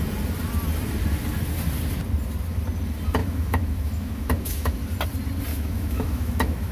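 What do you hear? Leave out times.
Steady low rumble of street traffic.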